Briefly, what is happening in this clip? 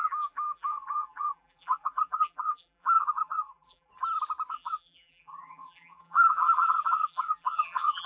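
Zebra dove cooing.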